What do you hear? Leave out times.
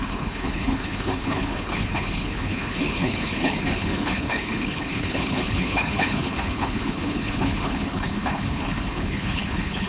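Siemens Desiro HC electric multiple unit of the Rhein-Ruhr-Express passing at moderate distance.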